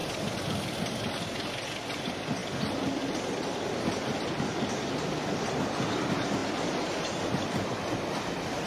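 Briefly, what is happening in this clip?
A train of tank wagons rolling past.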